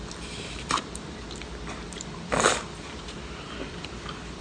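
Close-up eating sounds from boiled crab: biting and chewing, with two short, sharp noises, one about a second in and a slightly longer one about two and a half seconds in.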